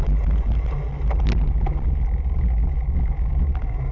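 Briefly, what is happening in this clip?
Loud rumble and buffeting on a camera mounted on a cyclocross bike riding a rough dirt course.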